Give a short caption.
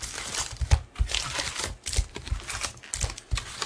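A cardboard hobby box of trading cards being handled and opened, and a foil card pack torn open: crinkling, tearing and light knocks in irregular bursts.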